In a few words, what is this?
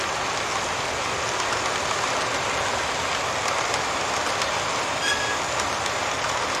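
model train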